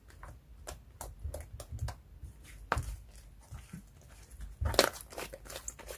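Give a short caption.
Soft clay-mixed slime being kneaded, squeezed and stretched by hand, giving irregular sticky crackles and small pops.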